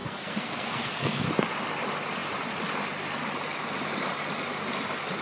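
Water rushing steadily along a moving boat's hull as its bow wave breaks.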